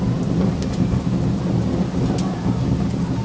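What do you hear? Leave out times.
Wood fire burning beside the pot.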